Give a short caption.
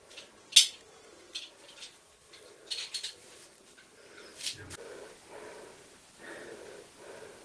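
Sharp scrapes and clicks of a caver climbing up through a rock squeeze.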